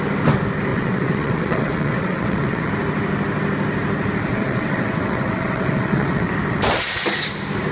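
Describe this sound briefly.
HDPE extrusion blow moulding machine running with a steady hum and a thin high tone.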